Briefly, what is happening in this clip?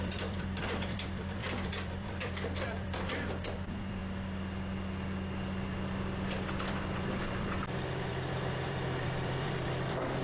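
Car-carrier truck's engine running with a steady low drone that changes pitch a few times, under clusters of metal clanks and knocks from the carrier's deck and door hardware.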